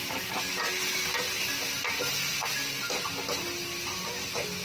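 A metal spatula knocks and scrapes against a steel wok as chunks of raw pork trotter are tipped in and stirred. There is a run of sharp clinks, the loudest about two seconds in, over a light sizzle of oil and sauce.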